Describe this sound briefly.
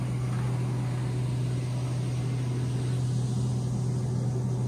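Combine harvester running close by.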